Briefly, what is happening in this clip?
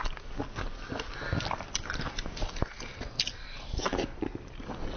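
Eggshells cracking and crackling as boiled eggs are peeled by hand, mixed with close biting and chewing; many short sharp cracks and clicks throughout.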